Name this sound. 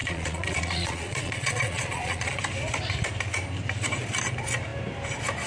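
bamboo rod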